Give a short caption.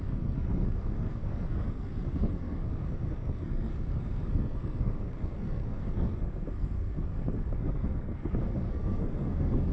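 Steady low rumble of wind buffeting the microphone while riding an e-bike.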